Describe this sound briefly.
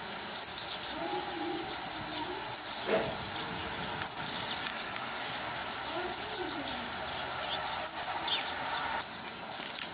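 Bird chirping.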